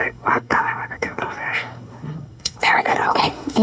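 A woman whispering softly, then speaking aloud near the end.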